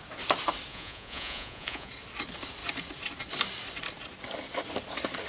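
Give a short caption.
Hand ratchet wrench clicking in short runs on its back-swings, loosening the 10 mm bolts that hold a wiper motor assembly, with scattered light metal clicks in between.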